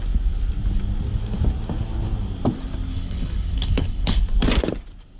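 A claw hammer prying a long rusty metal strip off a camper's wooden wall framing. There is low scraping and creaking, then several sharp cracks and snaps near the end, one louder than the rest, as the strip tears free of the wood.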